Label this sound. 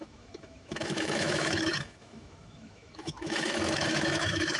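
sewing machine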